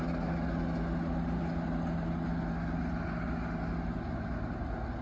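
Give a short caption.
John Deere 9860 STS combine harvester running steadily at working speed: a constant mechanical drone with a low, even hum and no change in pace.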